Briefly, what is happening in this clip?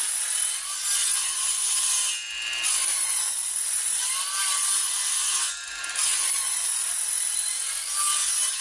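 Bosch 18-volt cordless circular saw cutting a series of shallow kerfs across a 2x4 leg to clear out a notch.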